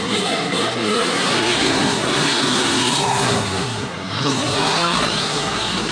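A drift car's engine revving hard and dropping again several times, its pitch rising and falling in repeated swings before settling near the end, over the hiss of tyres sliding on the wet track.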